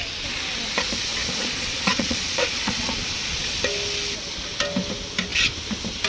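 Sliced onions, green chillies, carrots and capsicum sizzling steadily as they fry in oil in a large metal pot. A metal ladle scrapes and clinks against the pot as the vegetables are stirred.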